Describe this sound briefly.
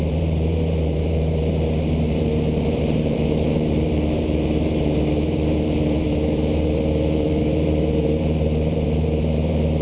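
Cessna 152's four-cylinder Lycoming engine and propeller droning steadily in flight, heard from inside the cabin.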